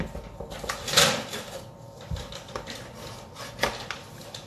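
A knife cutting through a baked quiche in a metal baking tray, the blade scraping and knocking against the tray in short irregular strokes, loudest about a second in.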